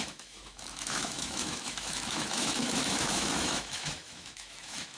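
Clear plastic bag crinkling and rustling as an induction cooktop is slid out of it and the bag pulled away, dying down about three and a half seconds in.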